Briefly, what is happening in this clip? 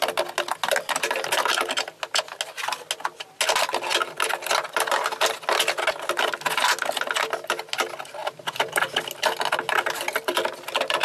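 Rapid, dense clicking and clattering of hand tools and metal parts as a windscreen wiper motor is fitted back in.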